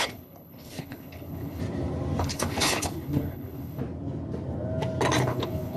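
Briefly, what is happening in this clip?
Metal clinks and rattles of a socket wrench and extension working on bolts under the engine's oil pan.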